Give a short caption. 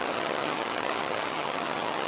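Automatic tunnel car wash running: a steady rushing of water spray and spinning brushes over a car, with a faint steady motor hum underneath.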